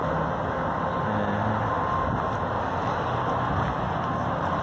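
Distant freeway traffic on Interstate 80 heard from high above: a steady drone of passing vehicles.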